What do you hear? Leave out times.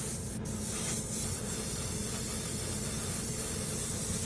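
Airbrush spraying paint onto small plastic model parts in a steady hiss.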